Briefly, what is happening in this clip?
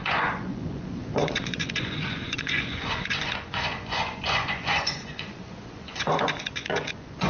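Metal clinking, knocking and scraping as a diesel fuel injector is unscrewed and taken apart in a bench vise: nuts turned on their threads and steel parts knocked and set down.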